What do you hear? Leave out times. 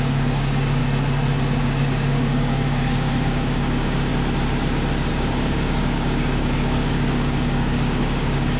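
Steady mechanical drone of a kitchen fan.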